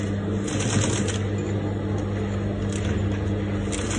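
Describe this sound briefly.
Juki industrial lockstitch sewing machine stitching a seam, over a steady low hum. A few single clicks come first.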